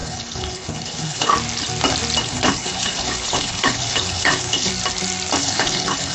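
Sliced onions and a green chilli sizzling in oil and ghee in a metal pan, with a steady hiss. A ladle stirring them clicks and scrapes against the pan every second or so.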